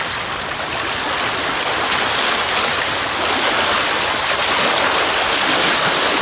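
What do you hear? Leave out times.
Small lake waves lapping and splashing against a rocky shoreline, swelling and easing in irregular surges.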